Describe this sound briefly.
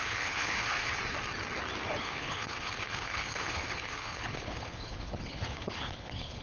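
Food frying in a steel pan over a small wood-burning stove.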